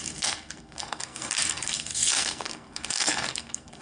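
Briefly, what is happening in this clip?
Foil Pokémon booster pack wrapper crinkling and being torn open by hand.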